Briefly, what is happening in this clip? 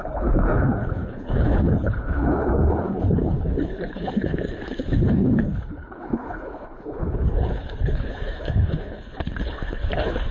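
Muffled rumbling and gurgling of water heard through a camera held underwater.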